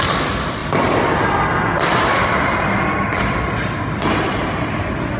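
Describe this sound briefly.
Badminton rally.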